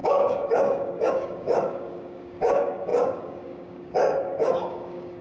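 A dog barking in short sharp barks, in three bursts: four barks, then two, then three.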